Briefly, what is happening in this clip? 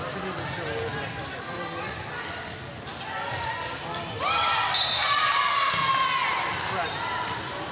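Indoor volleyball play in a gym: sharp hits of the ball, sneakers squeaking on the hardwood court, and players' and spectators' voices calling out in the echoing hall.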